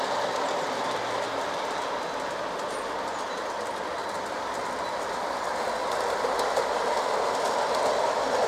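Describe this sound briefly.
Outdoor garden-railway model trains (LGB narrow-gauge, large scale) running on brass track: a steady rolling rush of small wheels with clicking over the rail joints.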